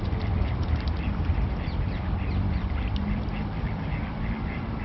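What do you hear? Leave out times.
Ducks quacking in short calls, over a steady low rumble.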